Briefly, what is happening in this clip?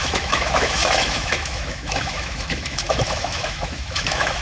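Water trickling and lapping in an uneven wash, with scattered small ticks.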